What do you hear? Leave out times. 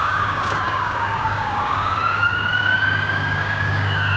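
A siren wailing.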